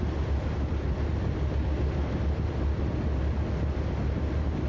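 Motorboat under way: a steady low engine rumble mixed with wind buffeting the microphone and water rushing past the hull.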